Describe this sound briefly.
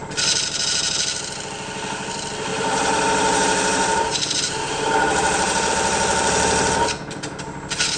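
Lathe running with a low hum.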